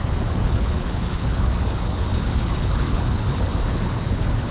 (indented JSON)
{
  "title": "Mt Royal Station, Cathedral St, Baltimore, MD, USA - Cicadas",
  "date": "2019-09-03 14:20:00",
  "description": "Cicadas that could not be seen, but heard. captured with Zoom H4N recorder.",
  "latitude": "39.31",
  "longitude": "-76.62",
  "altitude": "31",
  "timezone": "America/New_York"
}